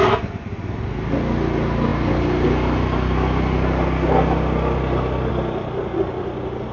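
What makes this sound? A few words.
vehicle engine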